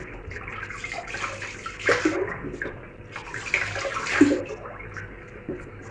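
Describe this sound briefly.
Water splashing and sloshing in a basin as raw mutton is washed by hand under a kitchen tap, in irregular splashes.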